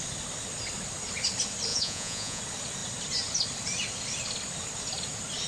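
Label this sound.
birds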